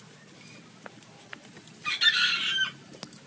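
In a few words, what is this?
chicken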